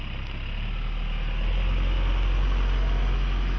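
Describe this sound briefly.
Toyota Hilux's 2.4-litre four-cylinder diesel running at low speed as the pickup crawls over off-road terrain.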